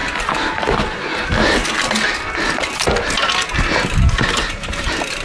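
Mountain bike clattering over rocks: irregular sharp clicks and knocks from the chain, frame and tyres, with a couple of heavier thumps about four seconds in.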